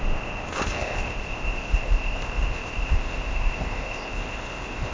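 A steady high-pitched insect trill runs unbroken over a low rumble on the microphone, with a brief rustle about a second in.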